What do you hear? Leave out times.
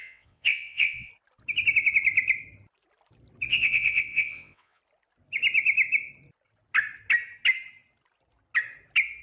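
Yellow-vented bulbul (trucuk) singing.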